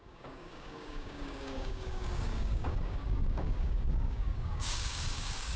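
Keihan 2200 series electric train running along the platform: a heavy rumble swells up with faint falling tones as it slows. About four and a half seconds in comes a loud hiss of released air lasting over a second, then cutting off sharply.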